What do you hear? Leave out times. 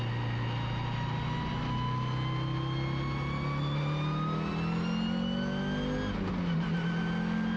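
Turbocharged five-cylinder engine of an Audi S2-R race car, heard from inside the car, pulling at steady revs.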